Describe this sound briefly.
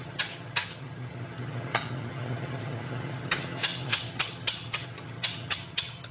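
Chickpeas sizzling in hot olive oil in a skillet, over a steady low hum.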